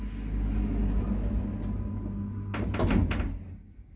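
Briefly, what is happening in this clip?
Automatic sliding doors of an Ayssa passenger lift closing after a floor button is pressed.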